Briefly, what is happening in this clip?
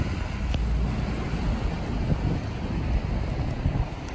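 Wind rumbling on the microphone over a steady hiss of rain and traffic on a wet street.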